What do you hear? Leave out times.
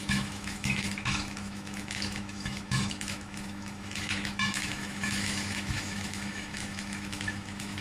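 Popcorn kernels popping in hot oil in a lidded pan.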